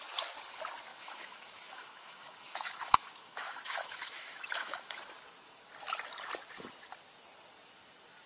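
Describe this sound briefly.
Irregular splashing and squelching of hands and feet working through shallow muddy water while feeling for fish by hand.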